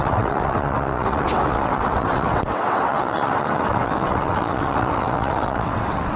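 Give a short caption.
Outdoor ambience: a steady rushing background noise with faint bird chirps.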